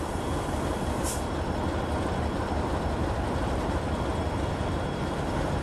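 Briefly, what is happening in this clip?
Diesel-electric locomotive running with a steady low rumble as it moves through the station.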